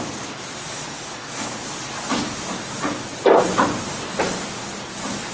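Sponge rubbing over a chalkboard in repeated sweeping strokes as the board is wiped clean, with one sharp, much louder sound a little past halfway.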